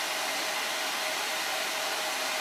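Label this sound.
machine noise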